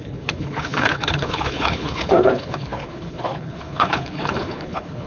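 Small plastic toy garbage truck pushed by hand over gravel and a wooden board: faint scattered clicks and scrapes from its wheels and body, with a few louder knocks.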